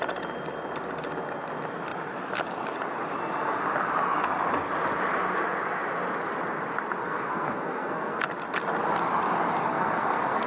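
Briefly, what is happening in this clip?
Steady rushing road and traffic noise.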